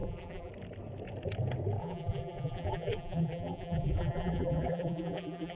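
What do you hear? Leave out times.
Muffled underwater sound picked up by a submerged camera.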